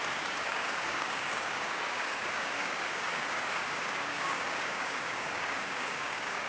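Crowd applauding: dense, even clapping.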